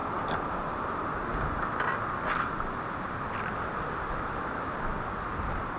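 Steady rush of wind and road noise from a Hero Xpulse 200 motorcycle on the move, with a few faint short knocks.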